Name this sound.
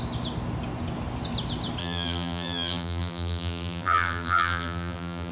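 bird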